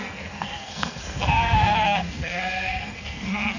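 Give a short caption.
Zwartbles sheep bleating over and over as the flock runs.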